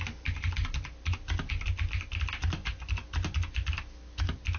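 Typing on a computer keyboard: a quick run of keystrokes, several a second, with a short pause about three and a half seconds in.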